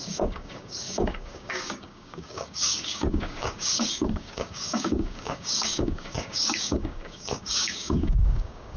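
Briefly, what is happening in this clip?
Mountain bike tyre worked onto its rim by hand, with scattered knocks and rubs of rubber and metal.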